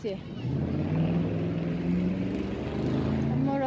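A motor running with a steady low hum for about three seconds, with brief talk at the start and near the end.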